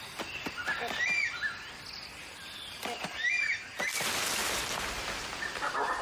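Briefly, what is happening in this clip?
Tropical forest ambience.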